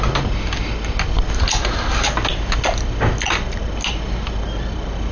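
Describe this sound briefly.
A toddler chewing a solid chocolate bunny.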